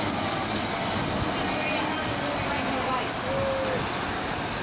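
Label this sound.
bus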